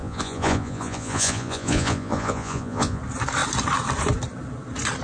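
Scattered light clicks and soft paper rustling as hands handle a ring planner's metal binder rings and turn the paper inserts on them.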